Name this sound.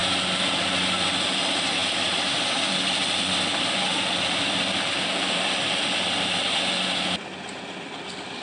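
combine harvester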